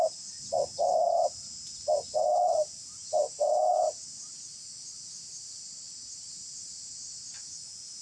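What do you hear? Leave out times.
Spotted doves cooing.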